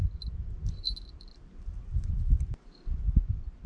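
Low rumble of wind buffeting the microphone, rising and falling in gusts, with a few faint, short high chirps in the first second and a half.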